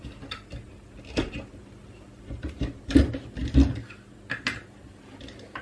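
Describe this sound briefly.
Small tools and a circuit board being handled on a workbench: scattered clicks, taps and clatter, with a few louder knocks as a board holder is set up and the board clamped into it. A faint steady hum runs underneath.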